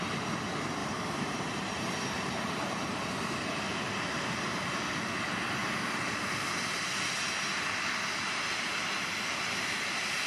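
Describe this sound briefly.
A Boeing 737-800's CFM56-7B turbofan engines running at taxi power close by.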